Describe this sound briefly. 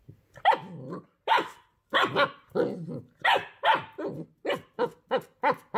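Puppy barking at a plastic ring toy: a few loud barks.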